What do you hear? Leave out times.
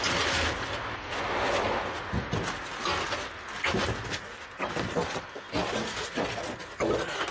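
Styrofoam packing blocks and the cardboard box being handled during unpacking.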